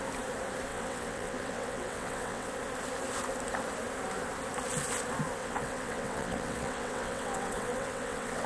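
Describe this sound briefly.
A colony of honeybees buzzing steadily over an open hive of comb frames.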